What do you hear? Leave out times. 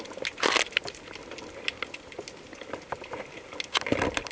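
Underwater crackle: a dense scatter of sharp clicks and pops, typical of snapping shrimp on a rocky seabed.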